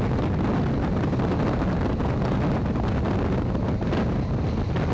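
Strong wind buffeting the microphone of a camera held out of a moving passenger train's window, over the steady low rumble of the train running along the track.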